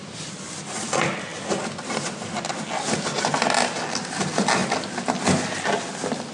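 Kittens scrabbling and clawing at a cardboard box, with faint irregular scratches and light taps starting about a second in.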